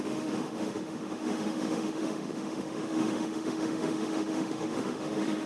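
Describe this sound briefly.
Steady running noise of a moving passenger train, heard from inside the carriage through an open or rattling window.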